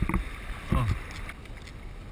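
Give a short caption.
Kayak on moving river water.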